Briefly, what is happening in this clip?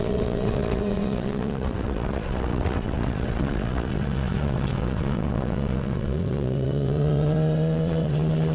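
Yamaha YZF-R6 sport bike's inline-four engine pulling up through the gears.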